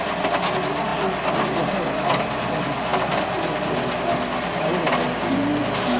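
Steady mechanical clatter of a charcoal corn grill's motor-driven rotating skewers, with a faint tick about once a second, over background voices.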